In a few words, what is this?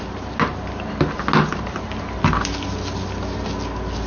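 engine parts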